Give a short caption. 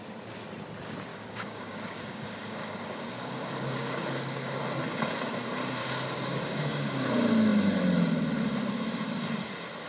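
Jet boat powered by a 300 hp FNM Phantom Avenger diesel driving a Hamilton 212 water jet, running and growing louder as it comes closer.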